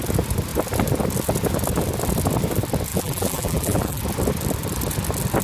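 Wind rushing over the microphone of a phone carried on a road bike at speed: a loud, uneven rumble, with scattered small clicks and rattles from the ride.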